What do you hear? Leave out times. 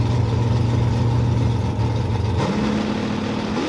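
Drag-racing pickup truck's engine held at a steady rpm on the starting line.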